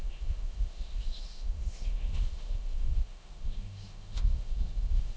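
Wind buffeting the microphone in an uneven low rumble, with faint bird chirps.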